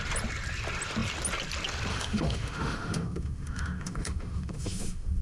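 Wind and water noise around a small fishing boat: a steady low rumble with scattered light knocks and clicks.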